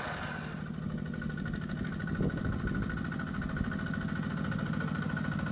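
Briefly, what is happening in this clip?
Two-wheel walking tractor's single-cylinder diesel engine running hard, hauling a loaded rice trailer through deep mud.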